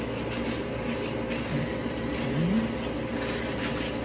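Steady low electrical hum and room noise, with faint soft rustles as a brush and plastic-gloved hands work straightening cream through hair.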